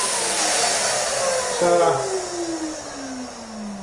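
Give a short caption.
Electric paint sprayer's turbine unit running with a steady whine and rush of air, about as loud as a Hoover.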